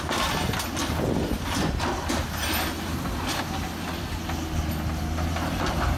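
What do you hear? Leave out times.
JCB 3CX backhoe loader's diesel engine running steadily under load.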